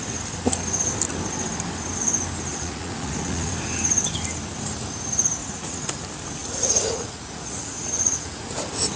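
An insect chirping: short, high, buzzy chirps repeated roughly once a second, over a steady low wind rumble, with a few soft clicks scattered through.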